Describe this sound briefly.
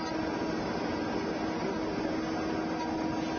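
Multi-spindle 4-axis rotary CNC router carving wood, its spindles running with a steady high-speed whine over a continuous hiss of the bits cutting.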